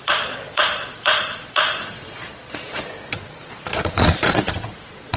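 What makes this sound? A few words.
speedometer drive housing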